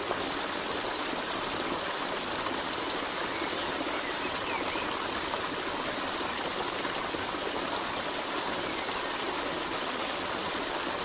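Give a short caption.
Steady running water of a stream.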